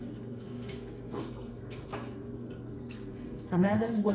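A few light clinks of cutlery against dishes over a steady low hum, then a person's voice near the end.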